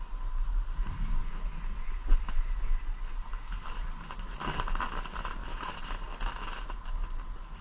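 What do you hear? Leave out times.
Rustling, scraping and crackling from someone moving and handling gear inside a fabric ice-fishing shelter.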